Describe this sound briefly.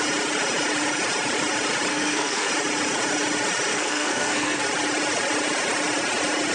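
Ship's engine-room machinery running: a loud, steady roar with a constant hum underneath.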